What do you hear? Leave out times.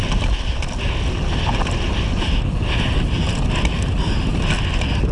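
Downhill mountain bike at speed on a dry, loose dirt track: steady rumble of knobby tyres and bike with wind buffeting the microphone.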